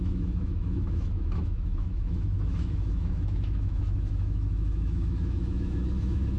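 Car engine running at a steady low drone while driving, heard from inside the cabin.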